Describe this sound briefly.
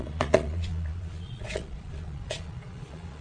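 Metal spoon stirring a moist chopped-vegetable and minced-meat stuffing in a plastic bowl, with irregular sharp taps and scrapes of the spoon against the bowl.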